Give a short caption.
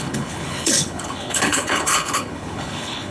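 Clinks and knocks of a metal camp cooking pot and its trivet, made from a baking tray, being handled and set down: a handful of separate sharp clatters.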